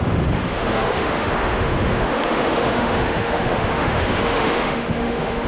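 Shallow sea water washing and small waves breaking, with wind buffeting the microphone.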